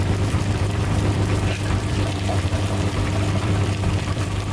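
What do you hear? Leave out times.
Cast-iron meat grinder running with a steady mechanical hum while it crushes Orbeez water beads.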